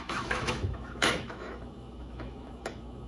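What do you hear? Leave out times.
Sleeved trading cards being handled and set into small clear plastic display stands. A rustle of plastic.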